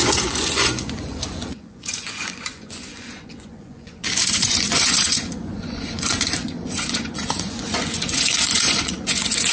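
Aluminium foil being handled and peeled open, crinkling in irregular bursts, with the loudest crackle near the end.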